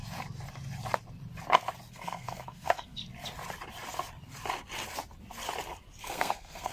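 Bucket of a toy RC excavator scraping and crunching through damp soil, an irregular run of gritty scrapes with a few sharp clicks.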